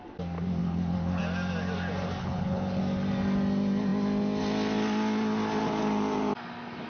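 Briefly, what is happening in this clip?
Racing car engines at high revs, the engine note rising and falling as the cars accelerate, shift and go past, in a run of short clips that cut off suddenly from one to the next.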